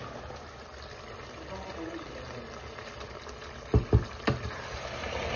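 Liquid poured into a hot pan of bolognese sauce, with a steady hiss and splash. About three and a half seconds in, three sharp knocks come from a wooden spatula striking the pan.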